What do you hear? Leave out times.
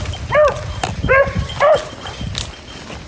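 Pack of rabbit-hunting beagles baying on a rabbit's track.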